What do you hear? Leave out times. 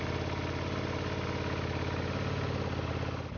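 Honda GL500 Silverwing's liquid-cooled V-twin engine idling steadily soon after a choke start, run to check a newly fitted water pump mechanical seal for leaks.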